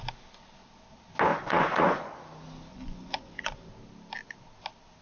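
Three quick knocks with a knuckle on a hallway wall, about a quarter second apart, each leaving a short echo. Faint scattered clicks come before and after them.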